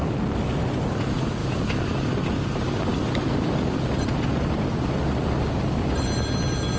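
Steady wind rush and low rumble on the microphone of a camera moving at road speed on a vehicle. A thin, steady high whine joins about a second before the end.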